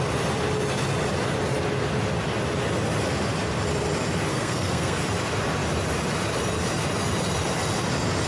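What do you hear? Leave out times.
Model freight train rolling steadily past on its track, a continuous rumble and clatter of the cars' wheels on the rails.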